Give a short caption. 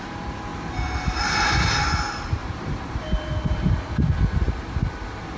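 Kintetsu electric train standing at a station platform.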